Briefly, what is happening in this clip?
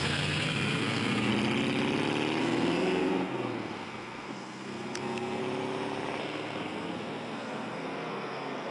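1962 Chevrolet Impala Super Sport engine running and being revved.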